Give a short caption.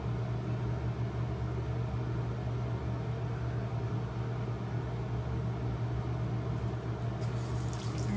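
A steady low hum throughout.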